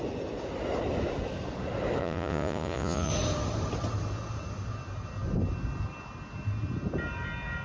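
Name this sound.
train horn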